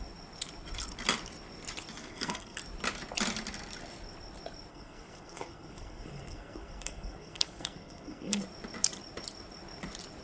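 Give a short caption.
Close-miked eating sounds of people chewing and biting into ripe mango, made up of many small irregular mouth clicks. A faint steady high whine runs underneath.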